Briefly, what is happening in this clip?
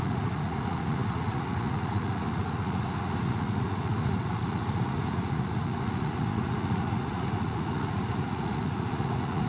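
Claas Lexion 750 combine harvester running steadily while cutting barley: engine and threshing machinery in one even drone, with a faint steady whine above it.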